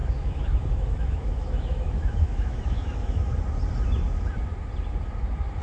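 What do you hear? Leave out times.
Trackside outdoor ambience.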